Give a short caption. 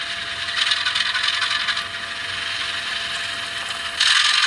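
HO-scale Alco C425 model locomotive's TCS WOW Sound diesel decoder playing a diesel engine through its small onboard speaker as the model runs, mixed with the whir of the model's motor and gears.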